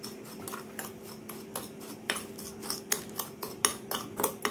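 A metal spoon clinking and scraping against a glass bowl while ground spice powders are stirred together, as irregular light clicks several times a second. A faint steady hum runs underneath.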